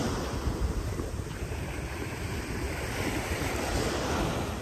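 Small Gulf of Mexico surf washing steadily onto the beach, with wind buffeting the microphone.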